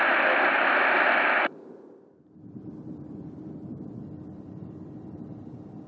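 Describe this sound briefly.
Airband radio receiver: a short falling chirp.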